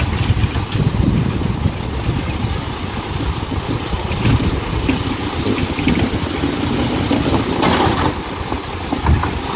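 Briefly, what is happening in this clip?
Mercedes Econic refuse truck with a Geesink Norba body: its diesel runs, and a couple of sharp knocks come from a wheelie bin meeting the Terberg bin lifter.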